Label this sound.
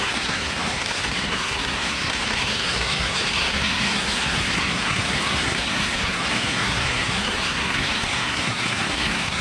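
firecrackers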